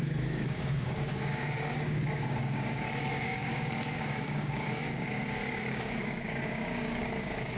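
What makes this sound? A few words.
mechanical drone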